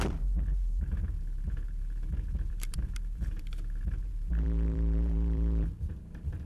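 Very loud, distorted deep bass notes from a pair of Behringer VP1800S 18-inch PA subwoofers, overloading the microphone. The bass pulses, swells into a long held note about four and a half seconds in, and drops back about a second later.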